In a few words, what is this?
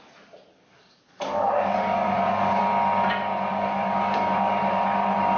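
wood lathe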